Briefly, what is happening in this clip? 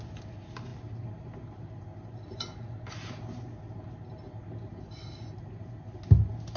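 Scattered taps and clinks of eggs and a metal spoon against an amber glass bowl.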